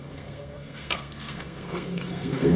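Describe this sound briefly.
Eating sounds at a table.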